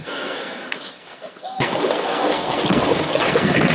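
Water splashing and gurgling in a homemade vortex compost tea brewer's barrel as it jets from the two PVC elbow return arms just after the brewer is plugged in, preceded by a sharp click nearly two seconds in.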